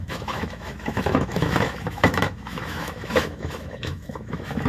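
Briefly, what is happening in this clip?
A dog eating chicken bone nubs with brown rice and celery from a plastic tub, with crunching chews and sharp clicks.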